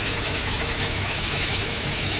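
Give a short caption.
High-pressure water jet spraying onto a drum brake's backing plate and wheel hub to wash out carbon and dirt.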